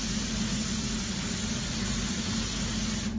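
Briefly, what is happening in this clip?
Air spray gun hissing steadily as it sprays paint onto a car body, over a steady low hum.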